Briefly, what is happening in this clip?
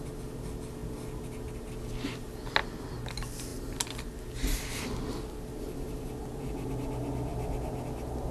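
Coloured pencil scratching across paper in short, uneven shading strokes.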